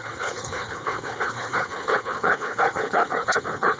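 Goldendoodle panting with its mouth open: a quick, even run of breaths that grows louder in the second half.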